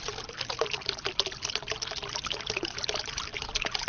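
Water trickling and splashing steadily, a continuous hiss full of tiny drips.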